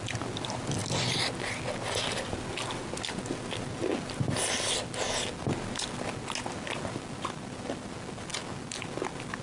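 Close-up eating sounds: chewing and biting, with scattered short sharp clicks and smacks of mouths and fingers working rice and curry.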